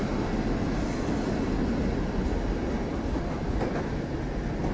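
A train running on the tracks: a loud, steady rumble of wheels on rail.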